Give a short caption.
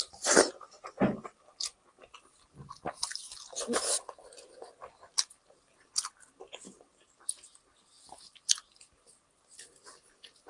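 Close-up eating sounds: chewing and biting into braised sheep's head meat, with wet tearing as gloved hands pull pieces apart. Irregular bursts.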